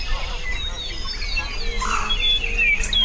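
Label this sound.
horse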